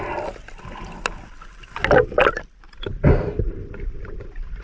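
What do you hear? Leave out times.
Uneven splashing and gurgling of water as a swimmer strokes along the surface to a float and takes hold of its line, with the camera at the waterline.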